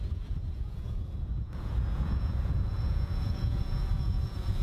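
DJI Phantom 4 quadcopter descending to land. Its propellers whine in a steady high tone that comes in a little under two seconds in, over heavy wind rumble on the microphone.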